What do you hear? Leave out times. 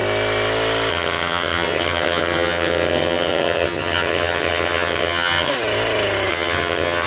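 Husqvarna 455 Rancher two-stroke chainsaw dropping back to idle.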